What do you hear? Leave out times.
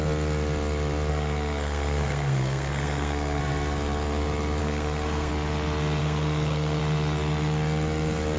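Mini speedboat's engine running hard at steady high revs.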